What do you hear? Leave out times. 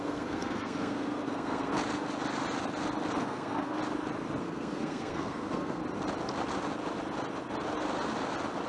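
Yamaha XT600E single-cylinder motorcycle engine running under way, with wind and road noise.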